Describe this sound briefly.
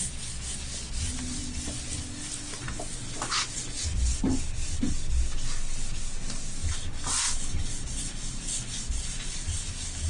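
A cloth eraser rubbing fluorescent marker off a glass lightboard: a continuous rubbing swish that swells and eases with each wiping stroke, with a few brief sharp squeaks or clicks.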